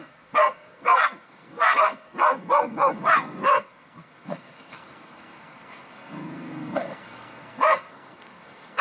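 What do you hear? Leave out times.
Small terriers barking repeatedly at a snake, in quick runs of sharp barks broken by short pauses.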